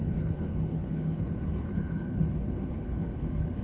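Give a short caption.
Inside the driver's cab of a Škoda Panter electric multiple unit under way: a steady rumble of the running train on the rails.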